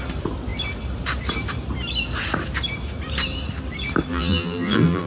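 Tennis ball struck in a rally: two sharp pocks, one a little after four seconds in and a louder one about five seconds in, with birds chirping and twittering throughout.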